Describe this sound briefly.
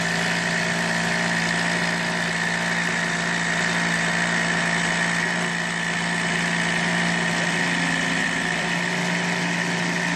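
A CNC needle cutter running steadily, its reciprocating needle cutting 3 mm Depron foam: a constant machine hum with one low tone and one high tone.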